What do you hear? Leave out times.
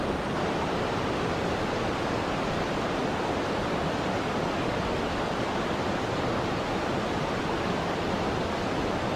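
Steady rush of water from a mountain waterfall cascading over rocks.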